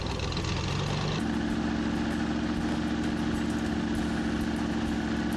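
Airboat engine idling steadily and loudly. About one and a half seconds in, the sound changes suddenly to a smoother, steadier drone.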